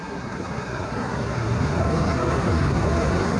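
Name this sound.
background noise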